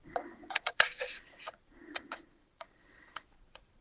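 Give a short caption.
Camera gear being handled and fitted together: a string of short, sharp clicks and small knocks from plastic and metal fittings, with brief rustles in between.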